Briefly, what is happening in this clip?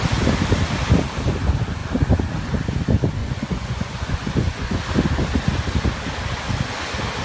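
Wind buffeting the microphone in uneven gusts, over a steady wash of small waves breaking at the shore.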